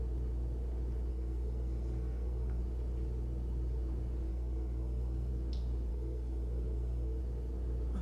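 A steady low hum of room tone, with a few faint soft clicks near the end.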